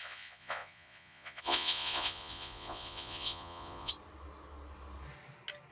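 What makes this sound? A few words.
frying food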